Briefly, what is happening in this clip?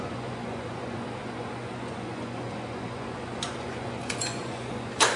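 A few sharp plastic clicks from a micropipette and a plastic culture tube being handled, over a steady low room hum.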